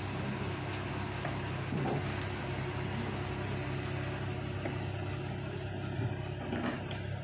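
Diesel engine of a boat travel lift running steadily at idle, with a few short knocks and clatters about one, one and a half and six and a half seconds in.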